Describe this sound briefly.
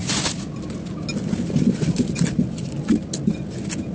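Plastic bags and packaging rustling and crinkling as groceries are unpacked, with scattered light knocks and clicks of items being handled and set down.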